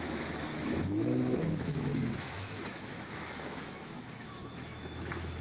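Cruise boat's engine running with a steady low hum under the rush of water churned up in its wake. A voice speaks briefly about half a second in.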